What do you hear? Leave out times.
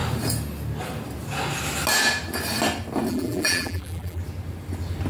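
Thin-walled steel pipes knocking and clinking against each other and a steel work surface as the coped pipe is set down and fitted against the other, about five separate metal knocks over a steady low hum.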